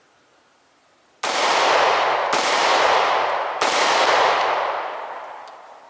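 Three pistol shots fired in quick succession, about a second apart, starting about a second in. Each has a long echoing tail, and the last one fades out over about two seconds.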